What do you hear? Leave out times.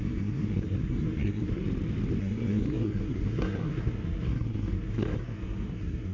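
Several sport motorcycles riding together, heard from on board one of them: a steady, loud low engine drone, with engine notes rising and falling now and then.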